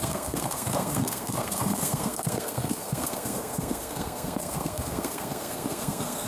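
Hoofbeats of a gaited mare moving at a smooth, even gait over an arena's dirt: a quick run of soft footfalls that grows fainter as the horse moves away.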